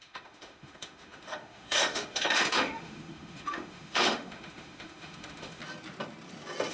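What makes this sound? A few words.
wood stove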